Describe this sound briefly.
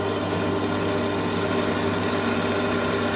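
Ryobi benchtop drill press running steadily at slow speed, about 600 RPM, while a small bit drills a pilot hole into a ball bearing: a constant motor hum with the even hiss of the bit cutting metal.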